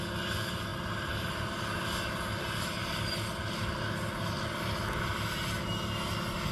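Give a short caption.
John Deere 7820 tractor's six-cylinder diesel engine running steadily under load as it pulls an air seeder and cultivator through the soil.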